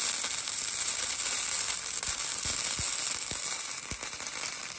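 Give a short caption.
Flux-core MIG welder laying a bead on 14-gauge plate steel with .035 flux-core wire.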